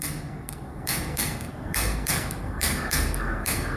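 Whiteboard marker and its plastic cap handled in the fingers, giving a string of sharp, irregular clicks, roughly three a second.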